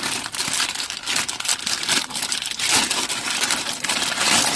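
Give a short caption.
Plastic courier mailer bag crinkling and rustling as hands pull it open, with irregular sharper crackles.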